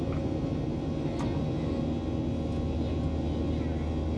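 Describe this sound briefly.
Steady cabin drone of a Boeing 737-800 in flight, heard from inside the cabin: the jet engines and rushing air make an even noise with a low hum and a few constant tones over it.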